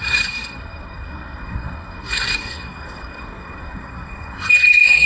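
Two short, harsh bird squawks, then near the end a loud, steady, high-pitched whistle tone lasting about a second that cuts off suddenly.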